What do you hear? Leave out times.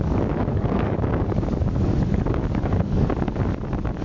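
Wind rushing over the onboard camera's microphone of a flying FPV drone, mixed with the steady hum of its motors and propellers.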